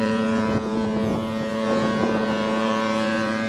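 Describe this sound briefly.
Cruise ship horns sounding in a sail-away horn exchange.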